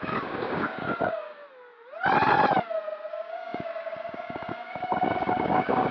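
5-inch FPV quadcopter's brushless motors and propellers whining, heard through its onboard camera, with gusts of wind crackling on the microphone. About one and a half seconds in, the whine sags in pitch as the throttle eases off. It then jumps up in a short, loud burst of throttle before settling back to a steady whine.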